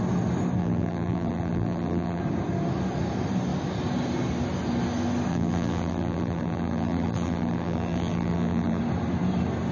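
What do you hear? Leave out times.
Cat 6030 hydraulic mining shovel's engines running steadily under load while it digs and swings.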